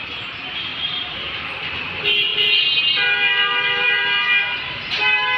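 Road vehicle horns honking over steady city traffic noise. A long horn blast starts about two seconds in and stops about four and a half seconds in, and another long blast follows right after.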